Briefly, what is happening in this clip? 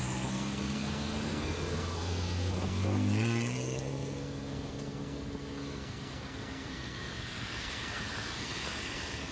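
Off-road 4x4 engines running as vehicles move along a gravel track.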